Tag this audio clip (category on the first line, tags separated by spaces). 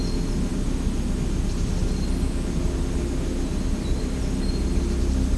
Soundscapes > Nature
natural-soundscape soundscape nature sound-installation phenological-recording data-to-sound modified-soundscape Dendrophone alice-holt-forest artistic-intervention weather-data field-recording raspberry-pi